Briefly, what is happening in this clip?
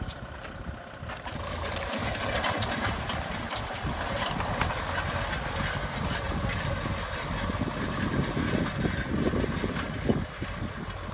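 Kubota M6040SU tractor's diesel engine running under load, pulling a disc plow whose discs scrape and clatter through dry soil.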